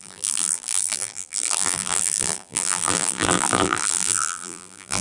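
Clear plastic zip-top bag crinkling and rustling in irregular crackles as hands pull it open and reach inside.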